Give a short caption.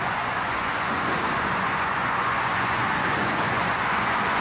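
Jet airliner engines at high thrust heard from beside the runway.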